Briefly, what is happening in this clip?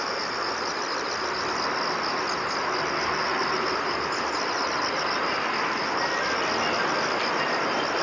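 A chorus of insects, crickets by the sound of it, trilling continuously as one high, rapidly pulsing note over a steady background hiss.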